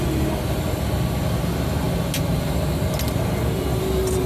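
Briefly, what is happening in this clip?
A few sharp clicks of a metal spatula against a steel griddle.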